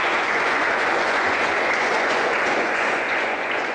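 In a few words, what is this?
applause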